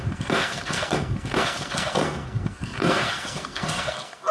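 Running footsteps on dry grass, sharp crunching steps about two a second, with a short burst of voice near the end.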